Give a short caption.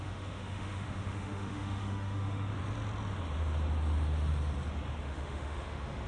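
Traffic on a multi-lane city avenue: steady road noise and engine hum from passing cars and motorbikes.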